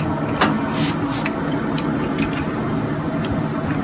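Irregular light metal clicks and taps from the parts of a universal sight pusher tool being handled as its spacer is moved to the other side, with one slightly heavier click a little over half a second in.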